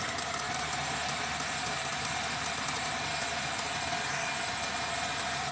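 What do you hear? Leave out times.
Plastic knocks and clicks as a food processor's bowl and lid are fitted.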